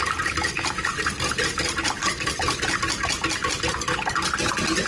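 Raw eggs being beaten in a large ceramic mixing bowl: a utensil clicking rapidly and steadily against the sides of the bowl.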